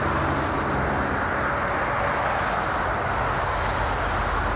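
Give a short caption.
Jet engine noise of a four-engined Airbus A380 on the runway, heard from across the airfield: a steady rush over a low rumble.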